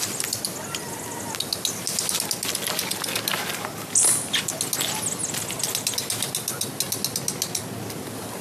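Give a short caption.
Chickens clucking and calling faintly, with several runs of quick, high ticking.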